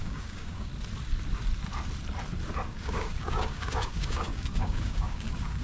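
A dog barking: a quick run of short, pitched barks from about one and a half seconds in until about four and a half seconds in, over a steady low rumble.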